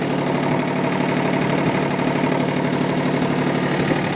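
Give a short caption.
John Deere 855 compact tractor's three-cylinder diesel engine running steadily at idle.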